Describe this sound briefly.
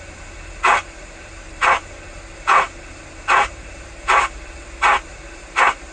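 Hornby M7 model steam locomotive chuffing in step with puffs from its synchronised cold-water smoke unit.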